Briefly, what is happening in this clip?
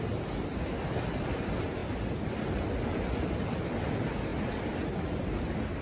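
A Budd R32 subway train rolling past on a steel truss bridge: a loud, steady rumble of wheels on rail and the bridge structure.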